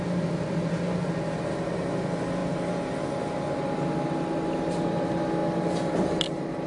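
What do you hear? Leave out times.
Otis elevator machinery running with a steady hum.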